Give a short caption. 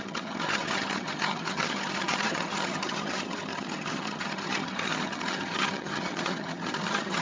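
Wire shopping cart rolling over a hard store floor, its metal frame and wheels rattling steadily.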